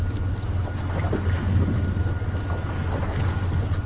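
Boat engine running steadily with a low drone, with wind buffeting the microphone.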